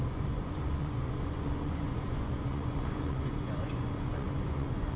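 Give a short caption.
Electric express train running at speed, heard from inside the passenger cabin: a steady rumble of wheels on rail.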